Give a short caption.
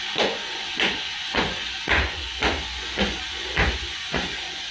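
Footsteps on concrete stairs and a landing.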